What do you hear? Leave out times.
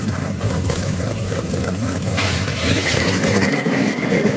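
Engine of a 1970 Plymouth Cuda pro street car running as the car drives.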